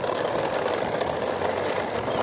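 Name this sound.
toy truck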